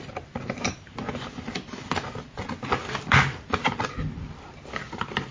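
Small cardboard candle box being opened by hand: fingers tapping and scraping on the card and pulling the lid flap open, a scatter of light clicks and rustles with one louder click about three seconds in.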